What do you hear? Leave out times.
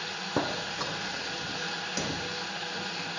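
A metal pot knocking against a stainless steel colander and sink as cooked rice is tipped out to drain.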